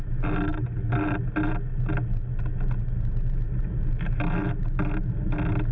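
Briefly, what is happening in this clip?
Blokart land yacht rolling fast over beach sand: a steady low rumble with bouts of rattling and scraping from the wheels and frame.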